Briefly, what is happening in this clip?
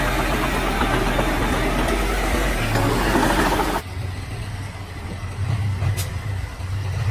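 Heavy diesel earthmoving machinery working.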